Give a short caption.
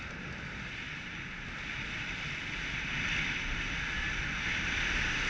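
Wind rushing over the camera microphone with skis hissing on snow during a fast downhill ski run, growing louder as speed builds.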